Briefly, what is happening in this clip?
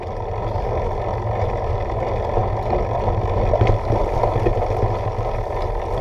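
Mountain bike riding fast over a dirt forest trail: a steady rumble and rattle of tyres and frame on rough ground, with a few sharp knocks along the way.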